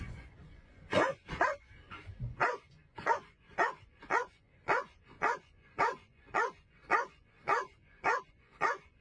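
Shepherd-type police dog barking over and over at a steady pace, about two barks a second, inside the enclosed cabin of a patrol car.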